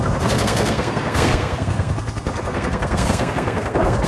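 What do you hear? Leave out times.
Continuous rapid automatic gunfire, many shots overlapping, with a few short falling whistles.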